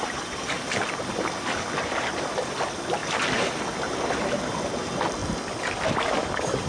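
Wind buffeting the microphone over a steady outdoor hiss, with scattered faint knocks and crackles.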